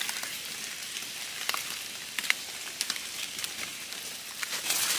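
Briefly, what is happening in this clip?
Dry fallen leaves and twigs rustling and crackling as someone steps and picks through leaf litter by hand, in scattered bursts.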